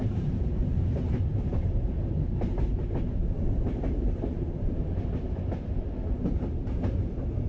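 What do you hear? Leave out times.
Passenger train running, heard from inside the carriage: a steady low rumble with irregular clicks and knocks from the wheels on the track.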